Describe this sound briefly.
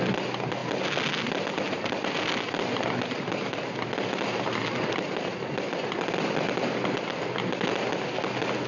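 Fireworks display.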